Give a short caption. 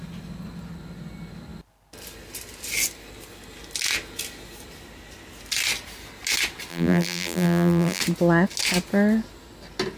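A metal spoon whisking egg yolks, half-and-half and shredded parmesan in a plastic measuring cup: rapid clicking and scraping against the cup's sides.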